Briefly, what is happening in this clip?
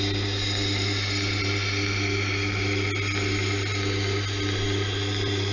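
Sharpening machine's motor humming steadily while a knife blade is drawn along the turning felt honing wheel, hissing lightly, to take the burr off the freshly ground edge.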